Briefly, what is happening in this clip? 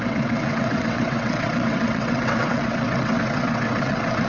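Vintage tractor engine running steadily under load as it pulls a plough through stubble.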